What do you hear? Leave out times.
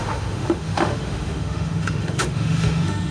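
An engine running steadily with a low hum, and scattered sharp clicks and knocks over it.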